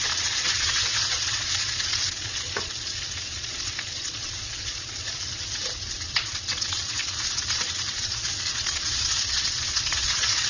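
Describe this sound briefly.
Food sizzling in hot oil in a pan for dry chilli chicken, with a steady crackling hiss that swells and eases and a few light taps from a stirring utensil.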